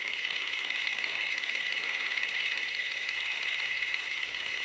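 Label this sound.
whine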